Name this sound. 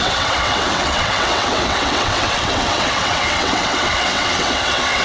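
train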